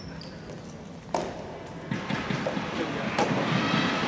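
Soft tennis rackets striking a rubber ball in a rally, two sharp pops about two seconds apart that ring in the hall, with a short shoe squeak on the wooden floor near the start. From about halfway, voices in the hall grow louder.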